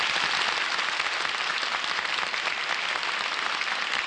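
Studio audience applauding steadily: a dense wash of many hands clapping.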